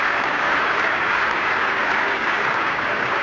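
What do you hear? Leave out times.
An audience applauding.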